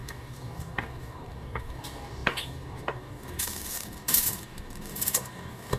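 Metal bench scraper chopping through bread dough and knocking on the counter in sharp taps about once a second, with plastic sheeting rustling in short bursts in the second half.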